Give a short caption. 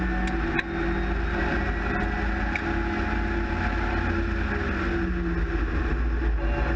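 Race car engine under hard acceleration, heard from inside the open cockpit.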